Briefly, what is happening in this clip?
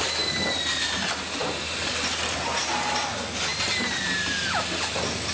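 Automated assembly line for fitting and clip mounting running: pneumatic mounting units let out three long bursts of air hiss, over a steady machine hum with scattered clicks and knocks of parts on the conveyors. Several short whines fall in pitch.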